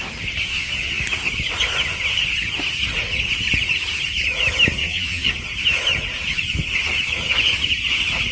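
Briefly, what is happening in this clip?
A large flock of chickens clucking and peeping together in a steady, high-pitched chatter.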